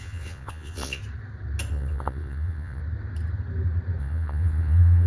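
A few faint, light metallic clinks of a spoon being handled among spice jars while a spice is scooped, over a steady low hum that grows louder near the end.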